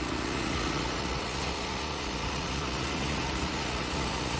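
Ducati Monster 1200 R's L-twin engine running steadily while cruising, with wind rushing over the microphone.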